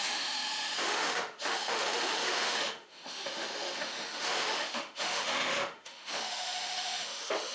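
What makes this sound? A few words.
drill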